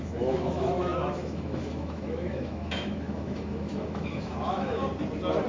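Steady low hum of running mill machinery, with two sharp knocks about three seconds apart and indistinct voices.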